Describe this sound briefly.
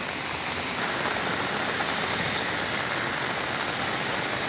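Vehicles driving through floodwater on a road: engines running and tyres splashing under a steady hiss of rushing water. The mix changes abruptly several times.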